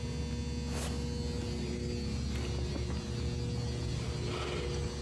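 Steady low electrical hum with a few faint steady tones in it, and a faint short knock about half a second in.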